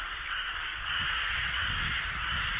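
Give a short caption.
A rook colony calling: many rooks cawing at once in a dense, continuous, overlapping chorus around their nests.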